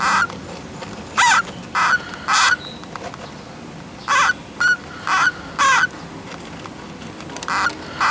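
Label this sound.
hamster pups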